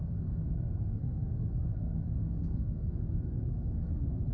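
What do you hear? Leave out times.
Steady cabin noise inside an Airbus A380 in its climb after takeoff: a deep, even rumble of its Rolls-Royce Trent 900 engines and airflow, with a faint steady high tone.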